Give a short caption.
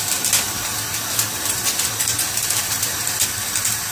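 Fried rice cooking quietly in a nonstick wok on the heat: faint, irregular small crackles and pops over a low hiss.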